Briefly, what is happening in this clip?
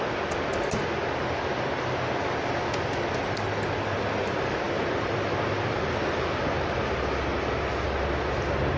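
Steady room noise from a fan or air conditioner, with faint scattered clicks of laptop keys as a password is typed.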